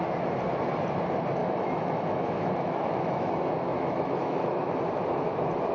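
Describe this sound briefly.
SEPTA Broad Street Subway train running through a tunnel, heard from inside the car: a loud, steady rumble of wheels on rail.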